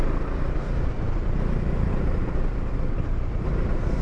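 Riding noise from a Bajaj Dominar 400 motorcycle at a steady cruise: wind rushing on the microphone mixed with the engine and tyres.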